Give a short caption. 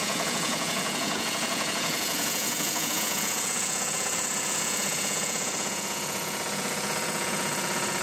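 Small model steam engine running steadily under steam on the bench, a fast even clatter, over a continuous high hiss from the butane-fired boiler plant held at about 3 bar.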